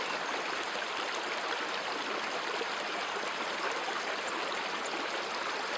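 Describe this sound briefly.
Shallow forest stream running over rocks: a steady, unchanging rush of flowing water.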